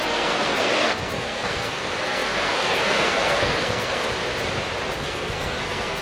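Steady rush of a white-water mountain river, mixed with wind on the microphone.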